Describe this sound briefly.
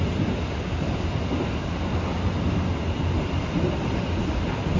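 Steady rumble and wheel clatter inside a moving passenger coach.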